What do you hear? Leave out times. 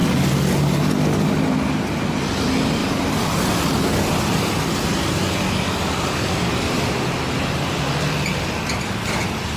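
Passing road traffic.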